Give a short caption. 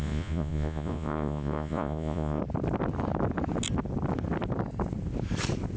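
Wind buffeting the camera microphone in a steady low rumble, with short scuffing noises throughout.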